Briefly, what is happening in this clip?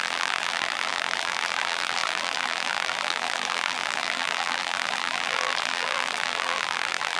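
Steady rain-like hiss, even throughout.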